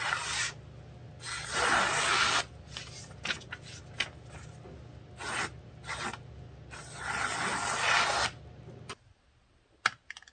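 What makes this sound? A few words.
paper towel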